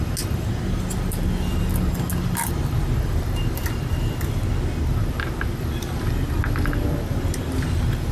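Scattered small clicks and taps from a precision screwdriver working on a Nikon Coolpix AW110 compact camera and its plastic body being handled during disassembly. The sharpest click comes about two and a half seconds in, with a quick cluster about six and a half seconds in, over a faint steady low hum.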